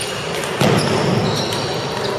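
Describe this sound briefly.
Table tennis balls clicking off paddles and tables in quick, irregular strikes during rallies, echoing in a large gym over the steady chatter of the crowd.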